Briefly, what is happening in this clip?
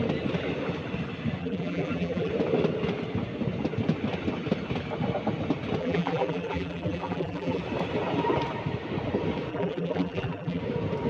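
ICF passenger coaches of an express train running past at speed: steady wheel-and-coach noise with a fast clickety-clack over the rail joints.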